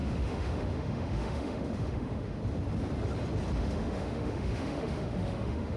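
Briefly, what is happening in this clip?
Freight train of autorack cars rolling past: a loud, steady rumble of steel wheels on the rails, with wheels clicking at irregular intervals.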